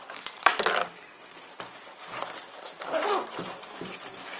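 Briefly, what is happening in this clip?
Keys jangling on a padlock's key ring and small steel lock-picking tools clinking and clacking as they are handled and set down on a wooden table, in scattered bursts of rattles and clicks.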